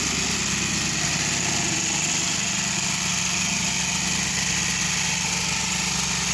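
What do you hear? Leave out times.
Plate compactor's small engine running steadily as the vibrating plate is worked over freshly laid interlocking concrete paver blocks, compacting them into place.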